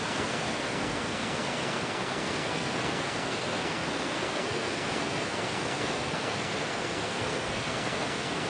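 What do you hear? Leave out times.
Provo River Falls: a river waterfall pouring over stepped sandstone ledges into a pool, a loud steady rush of falling and splashing water.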